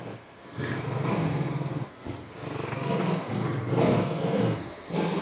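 Dogs play-growling during a tug-of-war over a stuffed toy, in long low growls of a second or more with short breaks between them.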